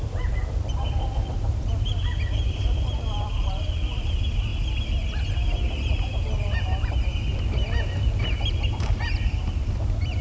Whitepark Bay, Northern Ireland - An unbelievably calm day, springtime activity in the natural amphitheater
At this jagged promontory in the stunning Northern Ireland coastline the cliffs and bare rocks form a natural amphitheater that gives the soundscape a reverberant quality it would not have in the open. On this unbelievably warm, calm day it creates a very special atmosphere. Gulls, eider ducks, oystercatchers, rock pipits, cormorants and people all contribute. The distant shouts are an extreme sports group (Aquaholics) that leap off cliffs into the sea below. The rather sinister bass is a helicopter for wealthy tourists to see the view from above. They regularly fly over but even when on the ground the drone, 5km away, is constant and never stops.